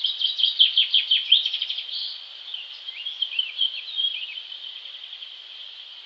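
A songbird singing: a fast run of quick descending notes lasting about two seconds, then a softer, more scattered phrase, over a steady high-pitched hiss.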